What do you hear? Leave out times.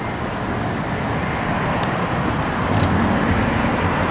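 Steady low rumble of road traffic.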